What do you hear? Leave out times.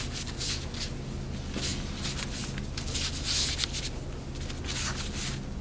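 Chinese brush stroking and scraping across paper in irregular short swishes, over a steady low hum.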